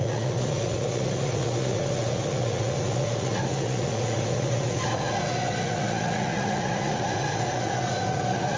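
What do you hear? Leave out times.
Rikon bandsaw running steadily while its blade cuts through a thick block of wood.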